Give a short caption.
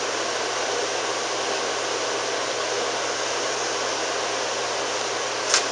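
Small motor of a battery-powered cat toy whirring steadily as it turns a wand under the toy's fabric cover.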